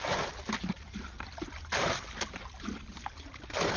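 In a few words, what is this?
water splash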